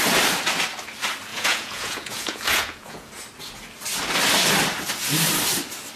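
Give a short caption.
Packages being pulled off shelves and handled: cardboard scraping and rustling in several short swishes.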